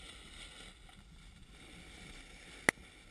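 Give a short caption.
Snowboard sliding down a groomed piste, its edges hissing and scraping on the snow in a steady rush that swells with each turn.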